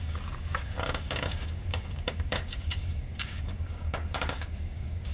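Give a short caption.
Pages of a picture book being handled and turned: scattered short paper rustles and flicks, over a low steady hum.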